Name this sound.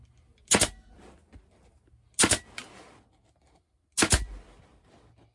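staple gun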